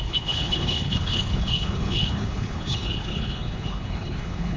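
Road traffic noise: a steady low rumble of passing vehicles, including a motorcycle, with a run of short, high-pitched chirps over the first couple of seconds and again about three seconds in.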